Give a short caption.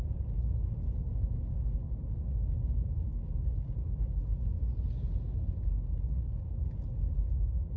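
Steady low rumble of a car driving along a road, heard from inside the cabin: tyre and engine noise at an even cruising speed.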